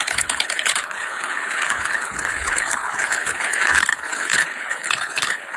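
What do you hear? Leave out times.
Cat's eye glass marbles rolling and spinning around the plastic funnels of a marble run, a continuous rolling whirr broken by frequent clicks and clacks as they drop through the tubes and knock together.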